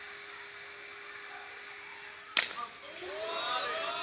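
One sharp crack of a cricket bat striking the ball about two and a half seconds in, followed by several people shouting and calling out at once.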